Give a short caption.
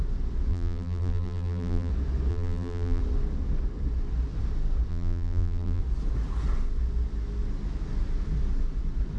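Car driving on wet city streets, heard from inside the cabin: a steady low road-and-engine rumble with the hiss of tyres on the wet road.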